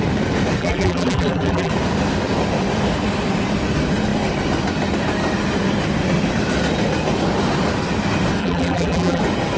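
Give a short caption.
A long freight train of covered hopper cars, which may be an empty grain train, rolling past close by: steel wheels running on the rails in a steady, loud, unbroken noise.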